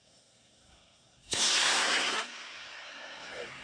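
Model rocket motor igniting about one and a half seconds in: a sudden loud rushing hiss of exhaust for about a second, then a quieter steady hiss as the motor keeps burning.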